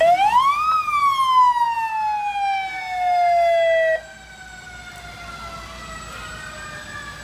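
Fire truck siren sounding one wail: the tone climbs quickly, then slowly falls and cuts off abruptly about four seconds in. A fainter second siren rises and falls near the end, over the low rumble of passing trucks.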